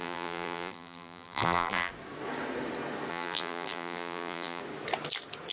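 Thick coconut milk pouring in a soft steady stream, then a single sharp knock a little under one and a half seconds in. Near the end, a metal spoon clicks and taps quickly against a plastic bowl while scooping soft durian flesh.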